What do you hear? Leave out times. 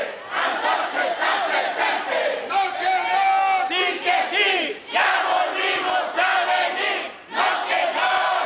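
A large crowd of marching protesters shouting slogans together, in repeated loud shouts with short pauses between them.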